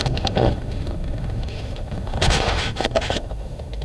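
A road bike being ridden, heard through the bike-mounted camera: wind rumbling on the microphone over tyre and road noise, with scattered clicks and rattles and one sharp tap a little after three seconds in.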